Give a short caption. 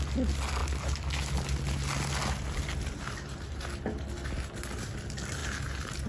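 Whippet puppies scuffling over a plush toy on grass: faint rustling and scattered small clicks.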